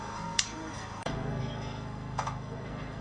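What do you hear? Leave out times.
Scattered sharp clinks of a metal spoon and pots against china dishes and teapots, over a steady low hum and background voices.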